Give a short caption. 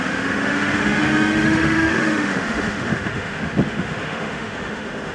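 A car running along a street, heard from inside the cabin: a steady engine and road noise.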